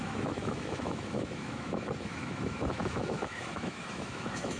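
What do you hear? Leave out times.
Busy street traffic of motorcycles and cars running close around, heard from inside a car.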